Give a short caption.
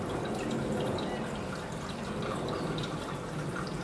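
Water poured steadily from a plastic bottle into a terrarium's pull-out water reservoir tray: a continuous trickle with small drips, refilling the tray that feeds the terrarium's pump.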